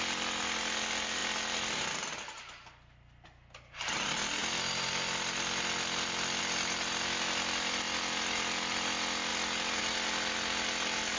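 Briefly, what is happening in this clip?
Hammer drill boring into a concrete footer, drilling holes for rebar dowels.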